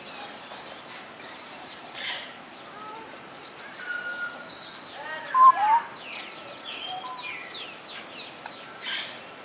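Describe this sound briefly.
Assorted birds calling.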